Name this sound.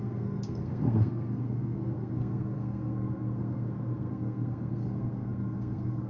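machine hum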